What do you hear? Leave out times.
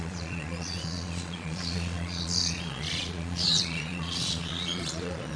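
Small birds chirping and calling, many short high notes.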